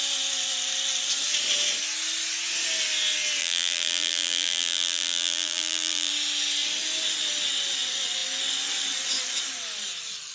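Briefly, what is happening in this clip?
Handheld electric angle grinder running steadily and grinding rust off a wagon's rusty wheel rim, a motor whine over a gritty hiss.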